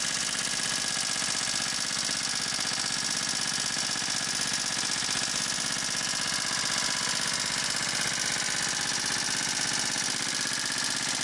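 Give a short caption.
Honda GXH50 small single-cylinder four-stroke engine running steadily on hydrogen gas from water electrolysis.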